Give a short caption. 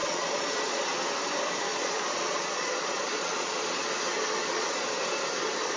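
Hair dryer running steadily, blowing on a dog to dry its coat.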